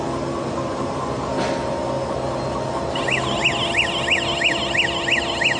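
Tissue-paper converting machinery running with a steady mechanical hum. About two and a half seconds in, a high warbling tone starts, sweeping up and down about three times a second.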